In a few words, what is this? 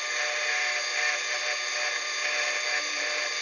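drill press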